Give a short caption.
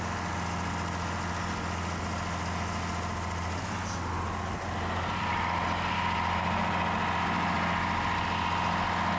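John Deere 7610 tractor's six-cylinder turbo diesel engine running steadily.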